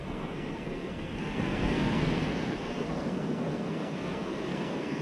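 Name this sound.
ocean surf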